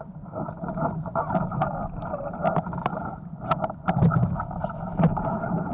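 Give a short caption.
Water rushing and splashing against the hulls of a Nacra 500 beach catamaran under sail, with wind on the microphone and many sharp knocks and splashes.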